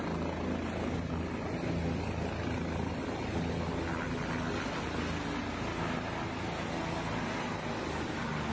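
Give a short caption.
Light turbine helicopter descending and touching down on a helipad: a loud, steady rotor drone with a low throb, thick with rotor-wash noise.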